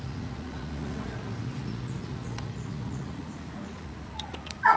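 A low engine hum runs steadily and fades after about three seconds; near the end a Boston Terrier gives a loud, short yip.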